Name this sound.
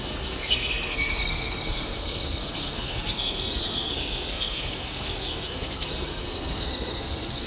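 ambient noise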